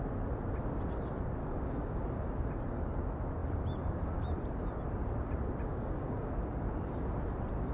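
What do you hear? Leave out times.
A loud, steady outdoor rumble throughout.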